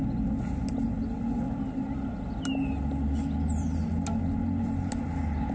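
Steady low rumble of distant traffic, with a few sharp taps from a tennis ball being struck and caught in a catching drill. Two short falling chirps come in the middle.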